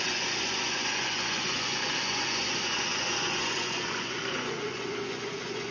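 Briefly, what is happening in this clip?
Rockwell Model 20 drill press running, its three-phase motor and drive making a steady mechanical hum with a high hiss.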